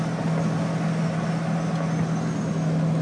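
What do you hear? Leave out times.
Truck cruising on the freeway, heard from inside the cab.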